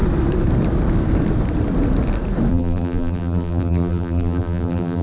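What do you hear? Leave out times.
Wind buffeting the microphone of a moving camera.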